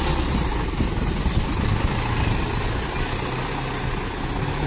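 Diesel engine of a light dump truck overloaded with rock, running steadily at low speed as the truck creeps forward, with a couple of sharp knocks about one and a half to two seconds in.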